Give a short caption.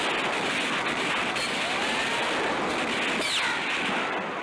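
Dense, continuous battle noise of machine-gun and rifle fire mixed with explosions.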